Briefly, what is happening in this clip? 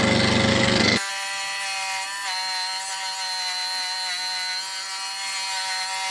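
Milling machine end mill taking a heavy side cut along the edge of steel plate, a loud harsh cutting noise.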